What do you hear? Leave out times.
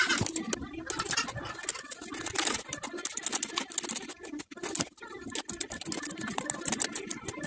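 Hands working in a car's engine bay: small clicks, taps and rustling as rags, hoses and small parts are pulled out and handled.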